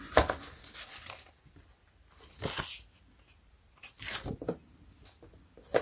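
Paper and card handling in a handmade junk journal: a few brief rustles and scrapes as cards are slid and a page is turned, with quiet gaps between.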